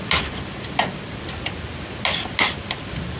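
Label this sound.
computer mouse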